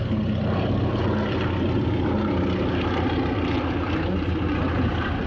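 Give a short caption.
Propeller engines of an Antonov An-2 biplane, with its 1000 hp nine-cylinder radial engine, and three Aero AT-3 light aircraft, running steadily as the formation flies past.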